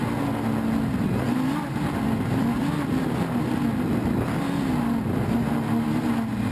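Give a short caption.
Helimax Form 500 quadcopter's four electric motors and propellers buzzing in flight, recorded on board.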